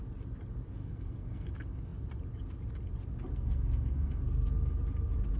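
A person chewing a sweetened dried orange slice: soft, wet mouth sounds and small clicks over a low rumble. A steady low hum comes in about three and a half seconds in.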